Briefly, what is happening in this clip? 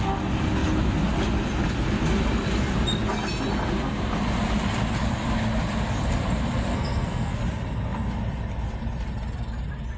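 Former South Australian Railways 830 class diesel-electric locomotive 844 running light at low speed past the listener, with its diesel engine's steady rumble.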